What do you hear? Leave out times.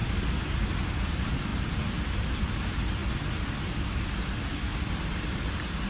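Airbus A321 jet engines at taxi power, a steady rumble and hiss that does not rise or fall.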